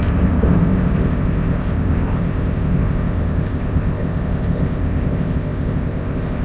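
Small motor launch's engine running steadily while under way, an even low hum.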